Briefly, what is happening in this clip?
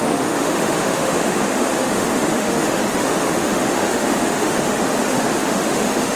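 Steady rushing of white water from a river tumbling over a low concrete weir and rocky rapids.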